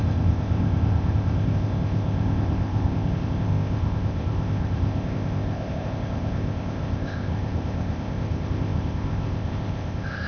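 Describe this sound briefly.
Diesel train engine idling: a steady low hum that does not change.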